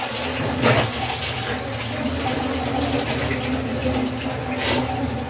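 Spice masala sizzling in a hot frying pan as thick blended banana flower paste is poured in, with light knocks about a second in and again near the end.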